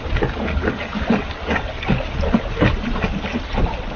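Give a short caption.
Water slapping and gurgling irregularly against the hull of a wooden boat under way, over a steady low rumble.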